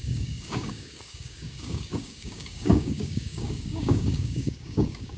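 Wooden firewood logs knocking and clunking against each other and the metal of a pickup truck's bed as they are handled and stacked, in irregular knocks, the loudest about three seconds in.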